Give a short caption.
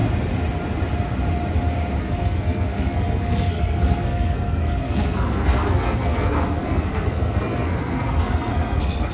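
Intermodal freight train of container and tank-container wagons running past on the track: a steady low rumble with a constant hum.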